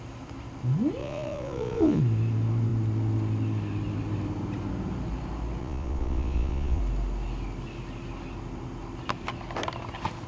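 A domestic cat yowls once, its pitch rising sharply, holding and then falling, and runs straight into a low, steady growl lasting a few seconds. A few sharp clicks come near the end.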